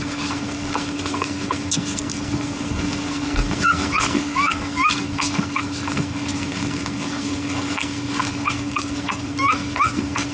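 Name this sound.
puppy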